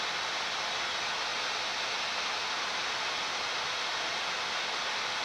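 Steady rushing hiss of a Boeing 787-9 flight deck in flight, the even background of airflow and ventilation during the descent.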